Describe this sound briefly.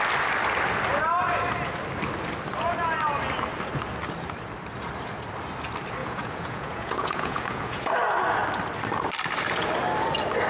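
Tennis match sound: crowd applause fading out.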